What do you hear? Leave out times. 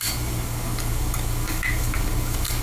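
A small screwdriver turning the set screw in the collar of a cast-iron pillow block bearing, gripping a loose-fitting half-inch electrical conduit shaft, makes faint metal clicks and scrapes.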